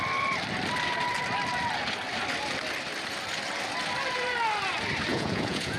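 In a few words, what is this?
bullock cart race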